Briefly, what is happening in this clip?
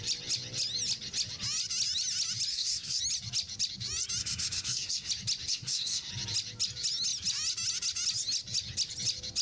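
A bird-lure recording of small songbirds calling together: a dense, unbroken chorus of quick, high chirps and trills that never pauses. The chattering of sooty-headed bulbuls (kutilang) is mixed with the calls of other small birds.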